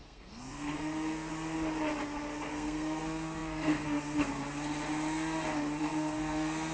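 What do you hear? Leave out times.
Brush cutter engine running at high revs.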